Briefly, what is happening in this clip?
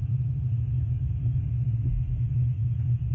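Steady low rumble of a model train running on the layout's track.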